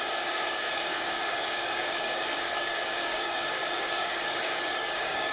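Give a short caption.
Embossing heat gun blowing hot air to melt embossing powder: a loud, steady rush of air over a steady motor hum.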